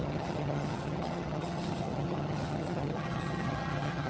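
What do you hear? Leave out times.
Diesel locomotive hauling a freight train of open wagons, approaching and growing steadily louder, with its engine running throughout.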